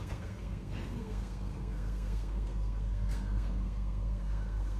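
Railway station ambience: a steady low mechanical hum, like a vehicle standing idle, with a few faint brief beeps and a short sharp click a little after three seconds in.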